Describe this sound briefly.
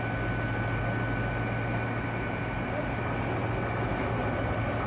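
Class 43 High Speed Train power car's diesel engine running as the train rolls slowly into the platform, with a low hum and a steady high whine.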